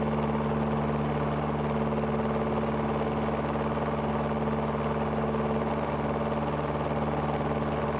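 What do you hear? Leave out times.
Single-engine propeller airplane's piston engine running steadily at takeoff power through the takeoff roll and initial climb.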